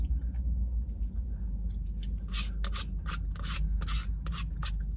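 Clear plastic spoon scraping the inside of a paper soup cup: a quickening run of about a dozen short scrapes, starting about two seconds in.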